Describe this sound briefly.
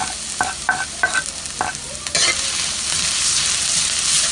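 Minced garlic sizzling in hot cooking oil in a wok.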